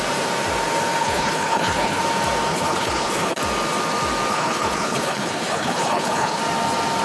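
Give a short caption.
Eurocopter EC130 helicopter's turbine engine and rotor heard from inside the cabin.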